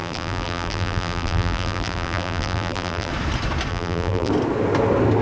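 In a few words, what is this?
miniature train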